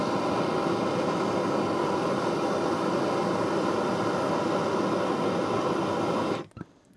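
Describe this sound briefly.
Handheld plumber's gas torch burning with a steady hiss while heating a copper pipe and fitting for soldering.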